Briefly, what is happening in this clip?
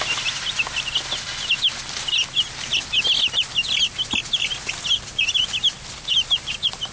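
A flock of two-week-old Light Sussex chicks peeping without pause, many short high calls overlapping.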